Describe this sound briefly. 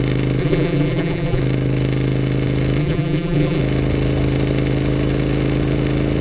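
Suzuki SV1000S's 996 cc V-twin engine running steadily at cruising speed.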